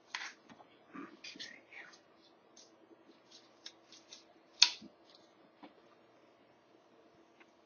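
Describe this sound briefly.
Scattered light clicks and taps of a paint brush against a small plastic tub as epoxy resin is stirred and the tub is handled.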